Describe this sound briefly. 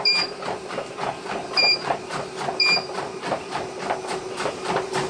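Home treadmill running with a steady motor hum while a Gordon Setter puppy's paws pad on the moving belt in a quick, even rhythm.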